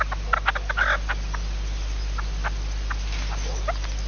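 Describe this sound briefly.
Red-legged partridge calling.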